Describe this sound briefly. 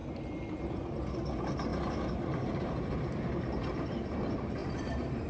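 Alstom Citadis low-floor tram rolling past at low speed on street track.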